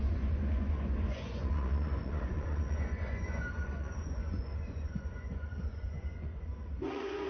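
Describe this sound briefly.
Union Pacific 4014 "Big Boy" steam locomotive and its train rolling by with a heavy low rumble and two short hisses.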